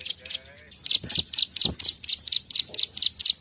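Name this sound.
prinia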